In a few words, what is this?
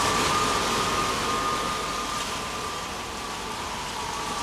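ambient hiss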